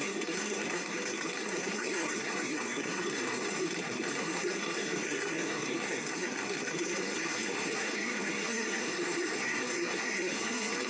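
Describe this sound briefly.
Steady mechanical running noise with a rattle, unbroken throughout.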